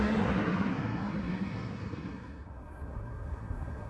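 Car engine and road noise heard from inside a moving car: a steady low drone that fades away over the last couple of seconds.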